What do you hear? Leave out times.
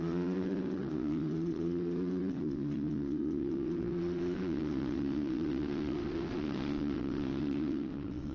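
Motorcycle engine on the move.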